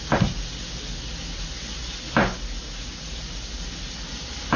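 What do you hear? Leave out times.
Steady hiss of food cooking on the stove.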